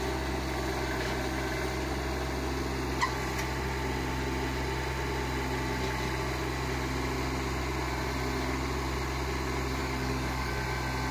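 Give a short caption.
JCB 16C-1 mini digger's Perkins diesel engine running steadily.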